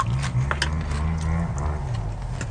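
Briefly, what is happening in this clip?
Spoon clicking and scraping against a plastic takeout container as someone eats rice from it, a run of scattered short ticks with a few louder clicks, over a steady low rumble.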